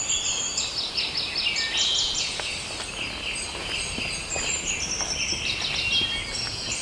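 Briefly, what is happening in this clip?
Several wild songbirds singing at once, overlapping chirps and fast trills, over a low steady outdoor rush.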